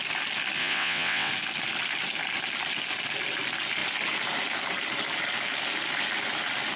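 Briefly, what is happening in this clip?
Battered pieces deep-frying in a pan of hot oil.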